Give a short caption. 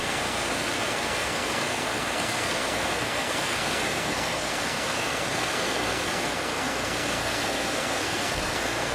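Steady rush of heavy rain and floodwater, with wind buffeting the microphone.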